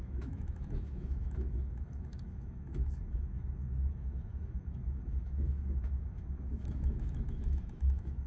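Passenger train running on the tracks, heard from inside the carriage: a steady low rumble with occasional faint clicks, typical of wheels crossing rail joints and points.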